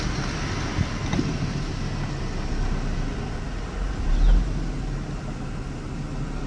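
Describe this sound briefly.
A car passing close by.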